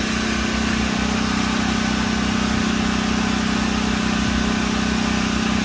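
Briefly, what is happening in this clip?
Predator 9000 portable generator's engine running at a steady speed, an even hum.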